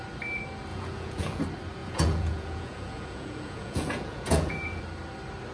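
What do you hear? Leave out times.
Amada RG-35S hydraulic CNC press brake running under power, its pump humming steadily while the ram cycles.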